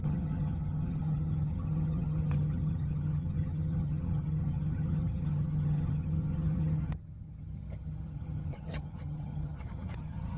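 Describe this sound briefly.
Ferrari 458 Italia's 4.5-litre V8 running at idle.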